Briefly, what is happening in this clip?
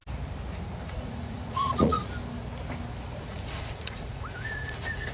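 Bird calls.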